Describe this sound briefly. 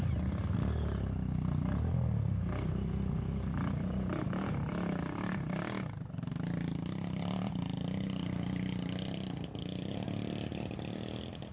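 Dirt bike engines running close by, their pitch rising and falling as the riders open and close the throttle climbing out of a river crossing.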